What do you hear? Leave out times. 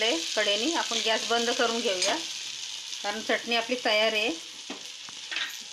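A steel spoon stirs and scrapes thick tomato chutney around a kadhai, the metal-on-metal scraping coming in repeated wavering strokes. Under it the oil sizzles steadily as the chutney fries down until the oil separates.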